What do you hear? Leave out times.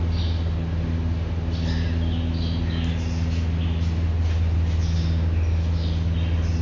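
Small birds chirping, many short irregular calls, over a steady low hum that is the loudest sound throughout.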